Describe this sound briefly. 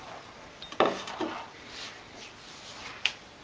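Kitchenware being handled on a counter: bowls and a knife moved and set down on a cutting board, giving a few scattered short knocks and scrapes.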